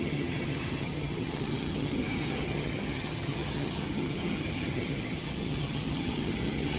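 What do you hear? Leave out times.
Long container freight train rolling past close by: a steady rumble and rattle of the wagons' wheels on the rails, swelling and easing slightly as the wagons go by, with a high whine from the wheels that comes and goes.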